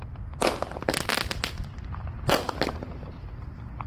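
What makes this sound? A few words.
firework cake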